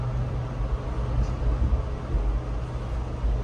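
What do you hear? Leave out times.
Motor vehicle running, a continuous low rumble of engine and road noise.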